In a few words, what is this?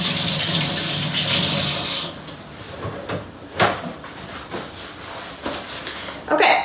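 faucet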